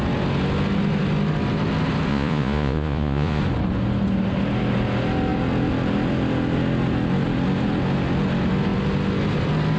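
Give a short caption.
Dirt sportsman modified race car's engine running hard lap after lap, heard from inside the cockpit.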